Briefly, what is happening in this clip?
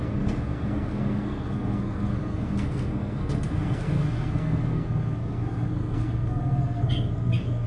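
Inside a city transit bus in slow traffic: a steady drivetrain hum with a whine that falls in pitch as the bus slows.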